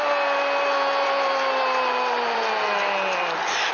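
A football commentator's long drawn-out goal shout: one held note, slowly falling in pitch for about three and a half seconds and breaking off near the end, over the noise of a stadium crowd.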